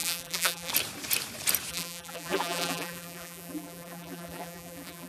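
Water slapping against the hull of a small fishing boat, with several sharp splashes in the first two seconds and a louder rush of water about two and a half seconds in.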